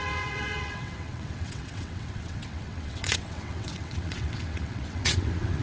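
A car horn sounds as one steady held tone, ending about half a second in. Then come two sharp cracks a couple of seconds apart as a small watermelon is torn apart by hand, over a low background rumble.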